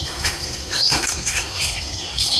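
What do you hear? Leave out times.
Birds chirping.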